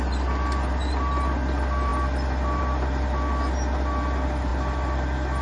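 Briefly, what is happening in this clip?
Wirtgen W220 cold planer's large diesel engine running with a deep, steady drone as the tracked machine drives.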